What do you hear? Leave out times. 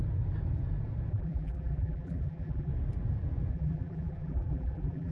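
Steady road and engine rumble inside a car's cabin at highway speed.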